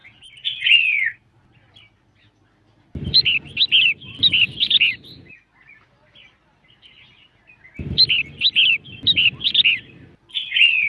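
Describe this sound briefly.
Female red-whiskered bulbul singing.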